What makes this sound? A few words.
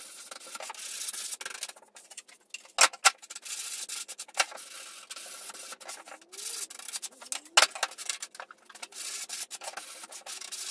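jigsaw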